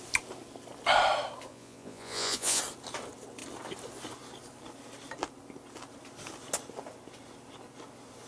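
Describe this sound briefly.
A person chewing a mouthful of food, with soft wet mouth noises and small clicks of chopsticks and tableware.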